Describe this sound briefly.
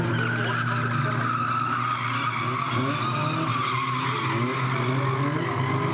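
Several old hatchback race cars running round the oval together, their engines revving up and down, with tyres squealing and skidding as they slide through the bends.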